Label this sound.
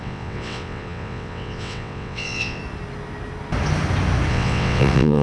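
lion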